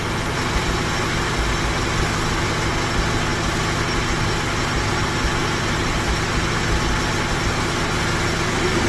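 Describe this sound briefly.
Honda Civic engine idling steadily with the A/C switched on while the A/C compressor is not engaging.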